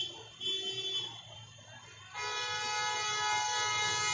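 Vehicle horn honking: two short blasts, a brief pause, then one long steady blast held from a little past two seconds in.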